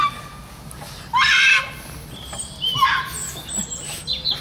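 A person riding a nest swing as it is pushed gives several short high-pitched squeals and shrieks, the loudest about one and a half seconds in.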